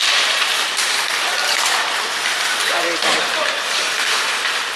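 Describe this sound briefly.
Ice hockey play in an echoing rink: skates, sticks and puck clattering amid shouting voices.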